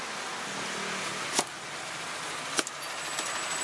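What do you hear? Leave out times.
A large knife knocking sharply on a cutting board several times as a watermelon is sliced, over steady street traffic noise.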